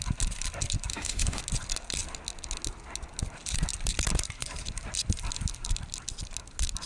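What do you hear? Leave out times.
Collar-mounted camera rubbing and knocking against a dog's collar and fur as the dog moves, a dense run of scrapes and clicks.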